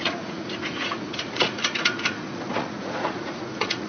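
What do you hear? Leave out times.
Light, irregular metallic clicks and clinks of stainless-steel exhaust flanges and small hardware being handled and fitted together by hand, over a faint steady hum.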